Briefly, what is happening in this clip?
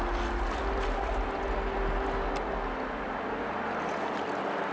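Waders sloshing through shallow water as a person wades in, with water swirling and lapping around the legs.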